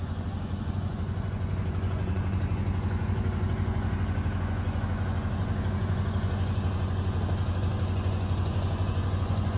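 An engine running steadily at a constant speed, a low hum with a fast even pulse that grows a little louder over the first couple of seconds.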